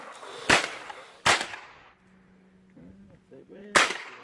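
Five single shots from a Smith & Wesson M&P 15-22 .22 LR semi-automatic rifle, each with a short echoing tail. Three come about a second apart, then there is a pause of about two and a half seconds before two more.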